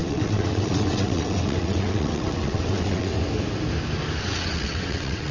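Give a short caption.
Diesel-hauled passenger train passing close along a station platform.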